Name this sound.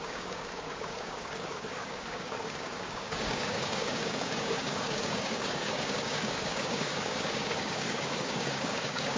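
stream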